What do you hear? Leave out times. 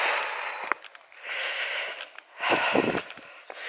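A hiker's heavy breathing while walking.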